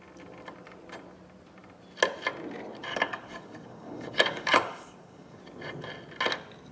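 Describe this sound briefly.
Screwdriver levering the pads back into a motorcycle's Tokico front brake caliper: irregular metallic clicks and short scrapes of steel on the pads and caliper.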